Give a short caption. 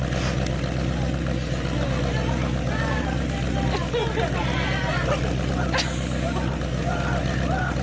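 A car engine running steadily at an even pace, with no revving. Faint talk from people around it lies underneath.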